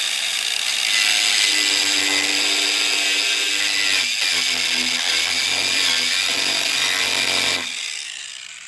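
Angle grinder fitted with a domed tungsten grinding wheel, running loud and grinding into a wooden post, its whine shifting in pitch as it bears on the wood. About seven and a half seconds in it is switched off and winds down, fading away.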